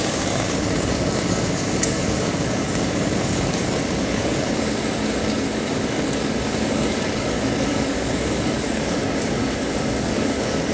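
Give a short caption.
MIG welding arc crackling and buzzing steadily as weld is laid downhand on a steel excavator bucket. It is broken by a few short gaps.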